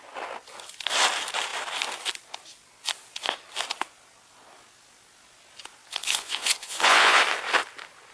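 Irregular crinkling and rustling noises in short bursts close to the microphone, with a quiet gap in the middle and the loudest bursts near the end.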